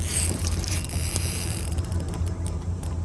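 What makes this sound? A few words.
fishing reel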